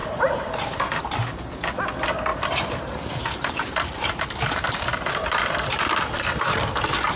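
A dog eating from a steel plate on the ground: quick, irregular clicks and smacks of chewing and lapping, thickest about four and a half seconds in, after a short whine at the start.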